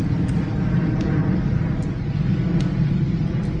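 Steady low rumble of open-air beach ambience, with faint light taps about every 0.8 seconds as swinging hands pat the body.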